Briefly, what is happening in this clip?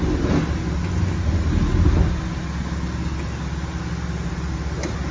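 A vehicle engine idling steadily with a low hum. Over it come a few sharp, separate clicks and taps as a long-reach lockout tool works inside a truck door that is wedged open with an air bag.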